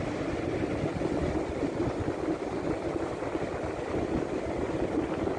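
North Sea surf washing steadily onto the beach, with wind buffeting the microphone in gusty rumbles.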